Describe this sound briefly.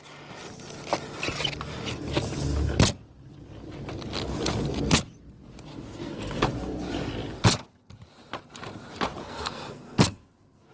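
A pneumatic coil roofing nailer firing single nails through steel valley metal into the roof deck.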